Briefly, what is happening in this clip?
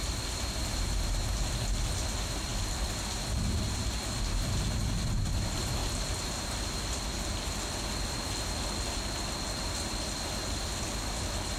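Rain falling steadily.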